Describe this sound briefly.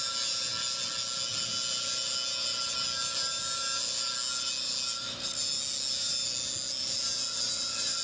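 Angle grinder grinding a square steel tube: a steady motor whine with the loud rasp of the disc on metal.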